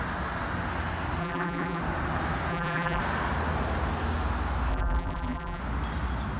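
Steady low motor-vehicle rumble with an even hiss over it and no sudden events.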